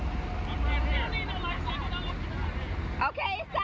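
Steady low rumble of wind on the phone's microphone aboard a moving catamaran, with the rush of the boat under way, and people's voices chattering behind it, louder about three seconds in.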